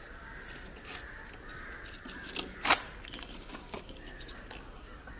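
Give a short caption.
PVC pipe and tee fittings being handled and fitted together by hand: a few short sharp plastic clicks and knocks.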